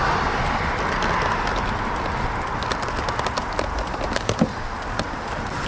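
A run of small sharp clicks and taps, mostly between about three and five and a half seconds in, from hands handling parts and the hose around a go-kart engine's carburetor, over a steady background hiss.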